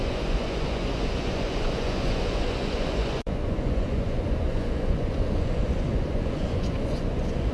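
Steady rushing noise, heaviest in the low end, of wind on a GoPro microphone mixed with running water in the gorge. The sound drops out for an instant at a cut about three and a half seconds in.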